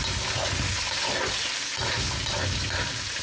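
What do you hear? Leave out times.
Eggs frying in oil in a metal wok, sizzling steadily.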